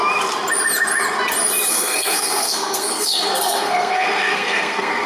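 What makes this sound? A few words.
bird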